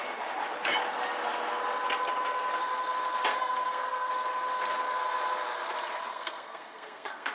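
Kintetsu electric train moving slowly through the station: a steady running noise with a held whine and a few sharp clicks, fading over the last two seconds or so.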